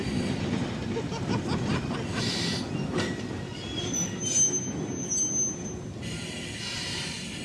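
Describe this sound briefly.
Two-car electric interurban train rolling slowly over yard trackwork with a steady rumble and a few sharp knocks at rail joints.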